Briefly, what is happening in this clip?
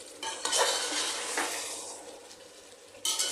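A spoon stirring thick chicken curry in a metal pot, with several wet scraping strokes against the pot's side and bottom.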